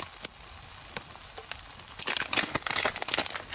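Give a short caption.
Rice noodles with chicken and egg sizzling in a nonstick frying pan, with repeated scrapes and knocks as a utensil tosses them against the pan, the busiest stretches in short bursts.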